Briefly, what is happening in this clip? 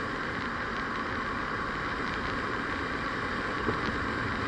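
Steady road and engine noise of a vehicle on the move.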